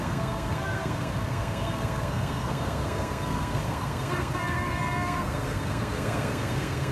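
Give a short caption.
Traffic wading through a flooded street: a steady wash of water and engine noise.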